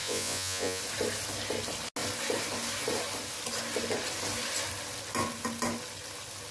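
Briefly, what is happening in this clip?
Sliced onions with ginger, garlic and cumin pastes sizzling in hot oil in a large metal karai, while a metal spatula scrapes and knocks against the pan as it stirs.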